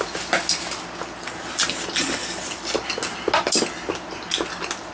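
Eating sounds: a spoon and chopsticks tapping and scraping on plastic takeaway trays and dishes, with chewing. The clicks are irregular, with a loud cluster about three and a half seconds in.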